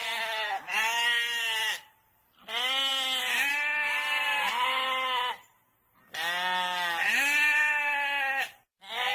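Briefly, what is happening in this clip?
Sheep bleating over and over, in runs of several bleats each.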